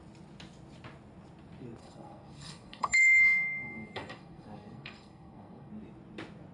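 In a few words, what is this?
ding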